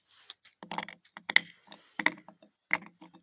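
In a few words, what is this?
candy wrapper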